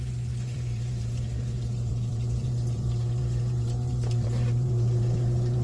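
Zoeller M53 submersible sump pump running with a steady hum and water churning in the pit, switched on by lifting its new piggyback float switch. The hum grows slightly louder, and a higher steady tone joins near the end.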